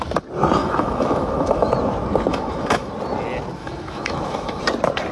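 Skateboard wheels rolling on concrete, with a few sharp clacks of the board; the loudest clacks come about three seconds in and near the end.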